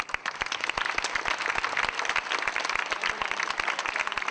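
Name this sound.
applause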